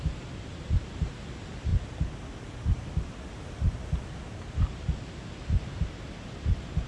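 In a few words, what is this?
thumping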